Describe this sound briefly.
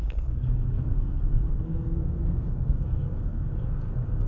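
Road vehicle noise from a dashcam: a steady low rumble of engine and tyres, with a scatter of sharp knocks and clicks through the first two-thirds.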